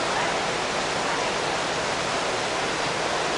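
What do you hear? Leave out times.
Heavy rain pouring down in a steady, unbroken downpour.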